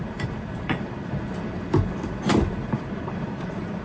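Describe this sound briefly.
Plastic rice paddle scooping cooked rice from a metal pot into a ceramic bowl: about six short knocks and taps of the paddle against the pot and bowl.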